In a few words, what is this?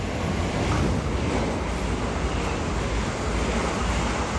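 electric train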